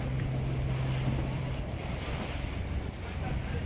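Wind buffeting the microphone and rushing water on the deck of a moving motor boat at sea. A low steady hum drops away about halfway through.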